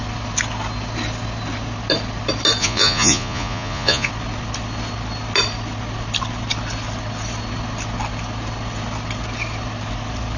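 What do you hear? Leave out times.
A metal spoon clinking and scraping on a ceramic plate in scattered sharp clicks, with chewing between them, over a low steady hum.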